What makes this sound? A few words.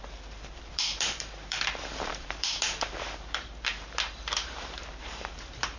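torque wrench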